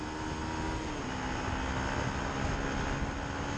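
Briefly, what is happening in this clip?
Yamaha motorcycle engine pulling away and shifting up through the gears.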